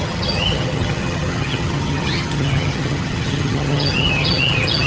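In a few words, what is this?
songbird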